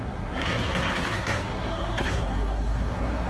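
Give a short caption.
Vintage tram rolling slowly past on street rails.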